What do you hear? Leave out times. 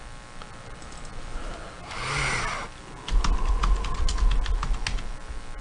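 Typing on a computer keyboard.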